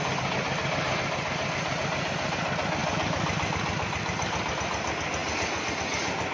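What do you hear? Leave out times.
26 hp diesel engine of a mobile circular-saw mill idling steadily with an even low pulse.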